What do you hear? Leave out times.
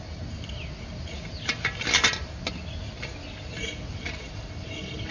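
Scattered light metallic clicks and taps as small wire pieces are worked by hand and fitted against an aluminium drink can.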